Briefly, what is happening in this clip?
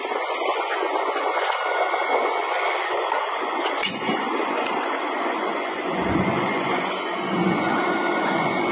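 Batting practice.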